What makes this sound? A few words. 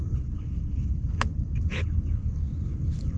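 fish splash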